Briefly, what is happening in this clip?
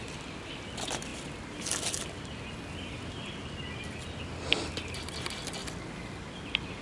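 Whole Vidalia onions sizzling directly on hot charcoal, with scattered sharp pops and crackles over a steady low hiss.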